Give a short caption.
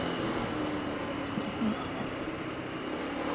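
Honda SH150i scooter's single-cylinder four-stroke engine running under way, its pitch rising as it speeds up and falling as it eases off several times, over a steady rush of wind and road noise.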